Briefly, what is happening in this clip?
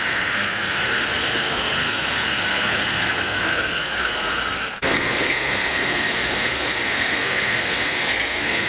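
Tokaido Shinkansen bullet trains passing at high speed: a loud rushing noise with a high steady whine on top.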